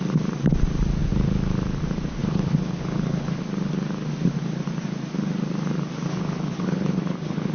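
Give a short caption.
Domestic cat purring steadily, picked up with the microphone held very close.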